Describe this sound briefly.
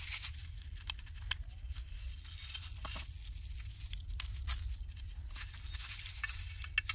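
A small screwdriver backs screws out of a metal model car body shell, with stretches of fast, scratchy clicking. Nitrile-gloved hands rustle and rub against the shell.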